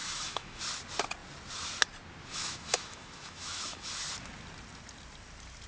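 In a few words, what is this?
rustling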